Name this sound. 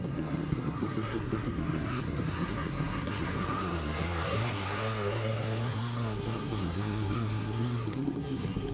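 dirt bike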